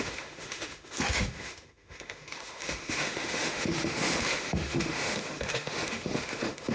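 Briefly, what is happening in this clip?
Cardboard box and its plastic packaging being handled.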